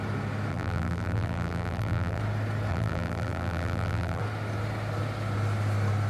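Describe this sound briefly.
Komatsu crawler bulldozer's diesel engine running steadily under load as the dozer pushes soil with its blade: an even low drone with a faint steady whine above it.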